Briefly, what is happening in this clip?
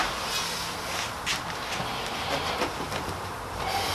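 Cloth rubbing over the metal bed of a jointer, buffing off dried paste wax, with a few short knocks.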